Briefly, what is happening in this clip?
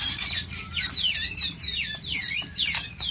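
Birds chirping over and over.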